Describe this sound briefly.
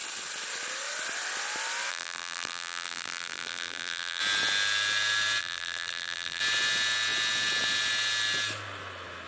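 Homemade model steam turbine run on live steam.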